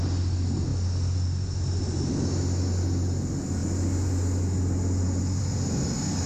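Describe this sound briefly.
A rescue vessel's engines drone steadily and loudly at speed, under a hiss of wind and of spray thrown up as the hull drives through the waves.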